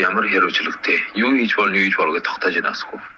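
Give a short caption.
Speech only: a single voice talking continuously with only brief pauses, as in a read news report.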